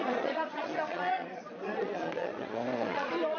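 Crowd chatter: many spectators' voices talking over one another at once, a continuous hubbub with no single voice standing out.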